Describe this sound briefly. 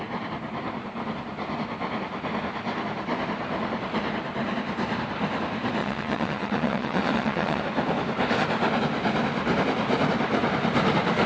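Steam locomotive hauling a train of coaches, its exhaust beats getting steadily louder as it approaches.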